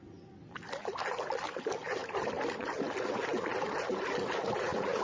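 Water splashing and sloshing in a plastic tub as a small plastic toy is swished about by hand to wash off mud. It starts about a second in.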